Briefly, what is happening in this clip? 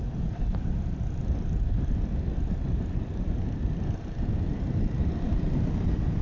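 A motorcycle running along at road speed, its engine and road noise mixed with steady wind rumble on the microphone.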